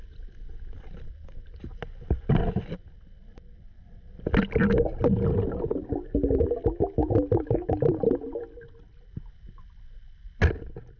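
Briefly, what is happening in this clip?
Water sloshing and gurgling with a steady low rumble, broken by a few sharp knocks.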